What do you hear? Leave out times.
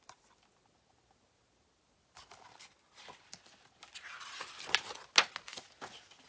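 Paper page of a large picture book being turned.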